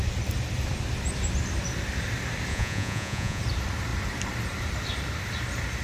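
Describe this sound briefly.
Outdoor ambience: a steady low rumble, with a few faint, short, falling chirps of small birds now and then.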